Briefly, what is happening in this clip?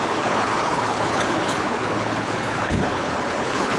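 Steady street traffic noise.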